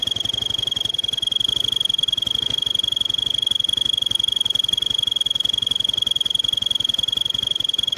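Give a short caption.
Scooter engine running with a children's plastic toy trumpet fitted to its cam-chain breather hose, so the crankcase breath blows it into one steady high-pitched whistle over the engine's low pulse.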